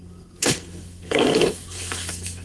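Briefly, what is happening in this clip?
Oil palm harvesting chisel (dodos) on a long pole working into the palm's crown.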